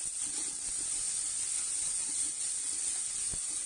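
Onions sautéing in hot cooking oil: a steady hissing sizzle as they turn golden brown, with a faint knock near the end.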